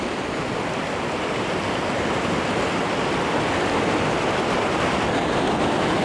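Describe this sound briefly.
Whitewater of a small river rapid rushing over rocks, a steady dense rush that grows gradually louder.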